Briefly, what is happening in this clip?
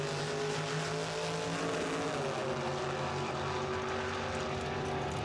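Drag race launch.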